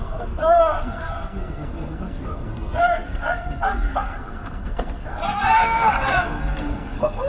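Men's voices shouting on an American football field as a play is run: several short calls, then a longer held shout about five and a half seconds in.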